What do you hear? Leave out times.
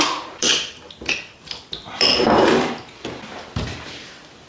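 Kitchen clatter of dishes and utensils.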